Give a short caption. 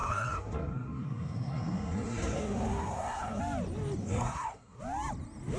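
Armattan Rooster FPV quadcopter's brushless motors and propellers whining, the pitch rising and falling sharply with the throttle through flips and dives.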